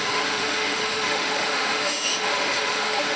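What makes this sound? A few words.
band saw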